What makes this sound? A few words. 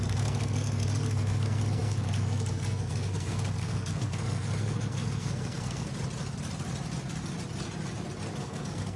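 tractor engine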